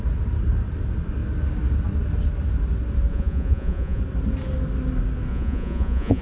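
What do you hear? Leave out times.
Lastochka ES2G electric train heard from inside the carriage: a steady low rumble of the wheels on the rails, with a few clicks over rail joints.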